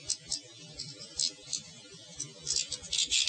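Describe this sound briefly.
Small hard-plastic model-kit parts being handled and fitted together.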